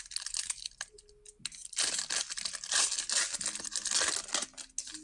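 A shiny foil trading-card pack wrapper being torn open and crinkled by hand, in repeated short crackling rips.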